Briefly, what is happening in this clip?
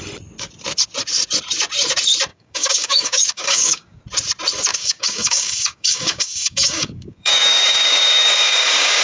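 Wooden board being hand-sanded with sandpaper in quick back-and-forth strokes.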